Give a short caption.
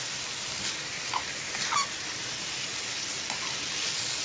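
Liver pieces with chopped peppers, garlic, spices and vinegar sizzling in a hot frying pan.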